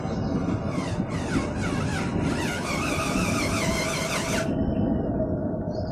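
Radio-controlled Hino 500 scale dump truck driving loaded through soil: a steady low rumble with a high whine that wavers up and down in pitch, the whine cutting off abruptly about four seconds in.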